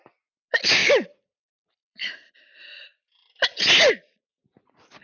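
A woman sneezing twice, about three seconds apart, each sneeze sharp and loud with a falling pitch at its end, with breathing between and after them.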